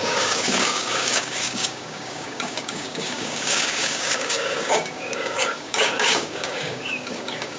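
Palette knife scraping and dragging oil paint across a painting board, several short rasping strokes.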